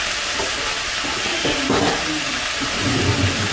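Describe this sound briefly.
Stir-fry vegetables and noodles sizzling in a frying pan on an electric stove, a steady hiss while the noodles are still defrosting in the heat.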